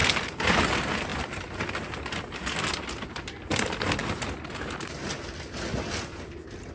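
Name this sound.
rustling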